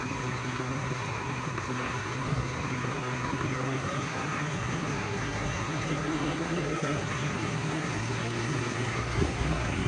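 New Holland T7.200 tractor's diesel engine running steadily, driving a PZ Fannex 500 four-rotor tedder through the PTO with its rotors spinning. A few louder low rumbles come about nine and a half seconds in.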